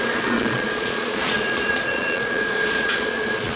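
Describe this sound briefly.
Electric blower fan of an inflatable igloo lawn ornament running steadily: a constant rushing hum with a thin steady whine.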